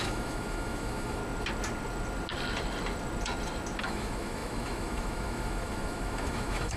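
Small plastic clicks and taps, about six at irregular intervals with the loudest near the end, as a SATA data cable and connectors are handled and plugged into a hard drive.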